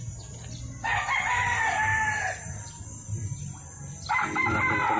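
A rooster crowing twice, each crow about a second and a half long, the second beginning about four seconds in.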